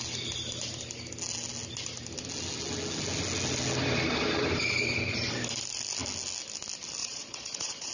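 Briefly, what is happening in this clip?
Electric arc welding on steel square tubing.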